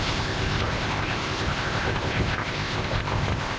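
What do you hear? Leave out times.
Heavy machine's diesel engine running steadily under a constant loud hiss of machine and gravel noise while grading a gravel road.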